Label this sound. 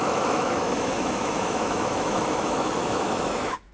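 heat gun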